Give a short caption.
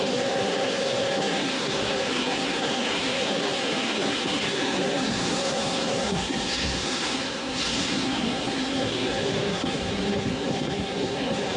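Mitsubishi horizontal machining center running its cycle.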